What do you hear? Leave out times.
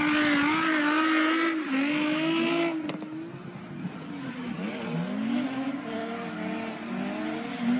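Drift car engines held high in the revs, the pitch rising and falling with the throttle as the cars slide, with tyre squeal.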